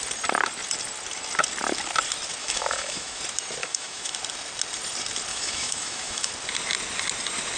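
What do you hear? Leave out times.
Hand-stitching a leather sheath held in a small bench vise: needles and thread handled and pulled through the leather, giving irregular light clicks and scratchy rustles.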